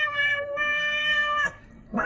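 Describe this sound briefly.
Domestic cat giving two long, drawn-out meows.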